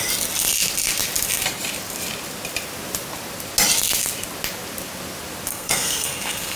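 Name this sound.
spatula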